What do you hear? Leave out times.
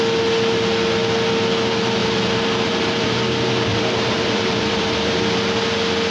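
Portable electric disinfectant fogger running steadily: an even blower hiss with a constant humming tone.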